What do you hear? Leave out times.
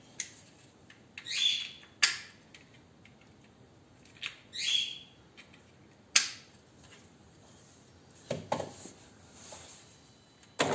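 Plastic wiring connectors and loose door wiring being handled and plugged in.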